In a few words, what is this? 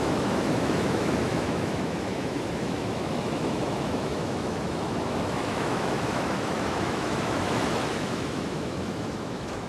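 wind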